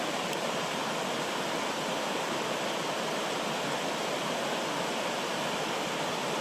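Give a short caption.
Rocky stream flowing over small cascades and boulders: a steady, even rush of water with no breaks.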